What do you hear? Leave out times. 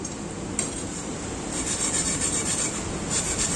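Steel tanto blade's tip being ground back and forth on a wet whetstone, shaping the yokote and kissaki: a steady rasping scrape of steel on stone.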